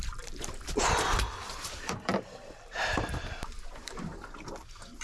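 Handling noises on a boat's fibreglass deck as a hooked reef fish is unhooked with pliers and a fish grip: scattered sharp knocks, clicks and dull thumps, with a loud click about one and a half seconds in and another near the end.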